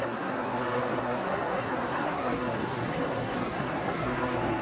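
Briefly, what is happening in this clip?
Berardi ALTS130 C machining center running under power: a steady mechanical hum with a high whine above it while its milling head swivels to a new position.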